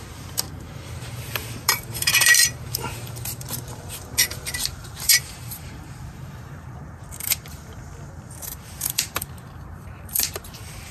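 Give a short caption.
Knife scaling bluegills on a wooden stump: scattered scrapes and clicks.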